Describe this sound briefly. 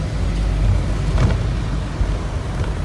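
Steady low rumble of a Nissan car driving, heard from inside the cabin, with a few light knocks and clicks scattered through it.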